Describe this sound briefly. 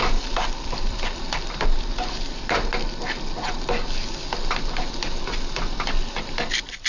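Vegetables and eggs sizzling in a nonstick skillet on a propane camp stove, with the pan shaken and the food stirred, giving sharp scrapes and taps against the pan.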